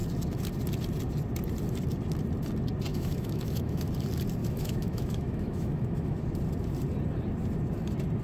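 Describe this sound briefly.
Steady airliner cabin noise in flight: a loud, even low rush.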